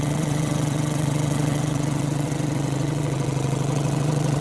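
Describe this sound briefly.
Engine of a 1952 Unit 614 crane idling steadily.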